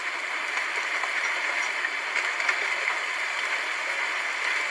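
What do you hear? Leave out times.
Steady rain, a dense even hiss with occasional louder drop spatters; no thunder in this stretch.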